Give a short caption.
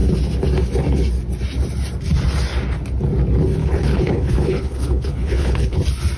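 Hands squeezing and crumbling handfuls of baking soda: faint, irregular scrunching and rubbing of packed powder, with a few sharper crunches scattered through.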